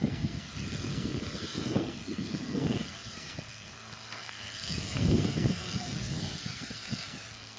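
Electric sheep-shearing handpiece buzzing as a sheep is shorn, under irregular low rumbling that is strongest in the first three seconds and again about five seconds in.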